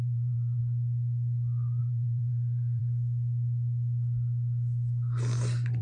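A steady, unbroken low electrical hum. About five seconds in comes a short breathy rustle.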